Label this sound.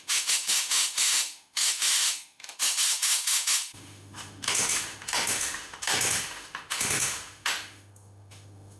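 power drill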